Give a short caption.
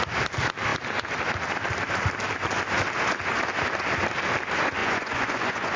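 Audience applauding: dense, steady clapping from a room full of people.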